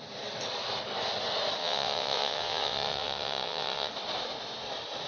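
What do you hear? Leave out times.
Uniden CB radio receiver giving out a steady hiss of static as it is switched between channels, with no voices coming through.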